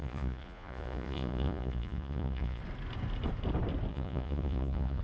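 Wind buffeting the microphone of a moving car, with the car's low road rumble underneath. It swells over the first second and then stays steady and loud.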